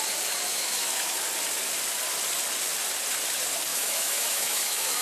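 Steady, even rush of running water, with no separate events standing out.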